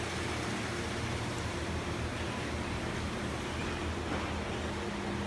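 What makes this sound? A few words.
factory machinery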